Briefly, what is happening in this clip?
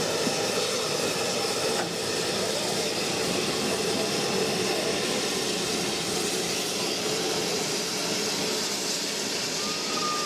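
GWR 5700-class pannier tank locomotive standing at rest with steam hissing steadily.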